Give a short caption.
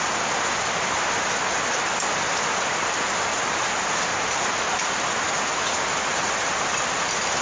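Heavy rain hissing steadily throughout.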